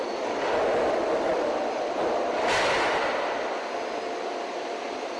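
Wire rod rolling mill machinery running: a loud, steady industrial din with a humming tone through it, and a short, sharp burst of noise about two and a half seconds in.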